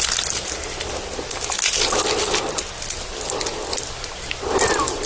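Close-miked fried chicken being dragged through and lifted out of a pan of melted cheese: small sticky crackles and clicks of the crispy coating and stretching cheese, with one sharper click about one and a half seconds in.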